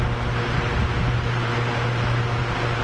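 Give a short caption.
Steady hum of drone propellers holding a constant pitch, over blowing wind that rises and falls in uneven gusts.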